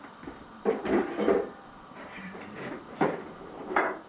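Cookware clattering around a large stainless steel stockpot on a gas hob: about five short knocks, three close together about half a second in and two more near the end, over a steady background hiss.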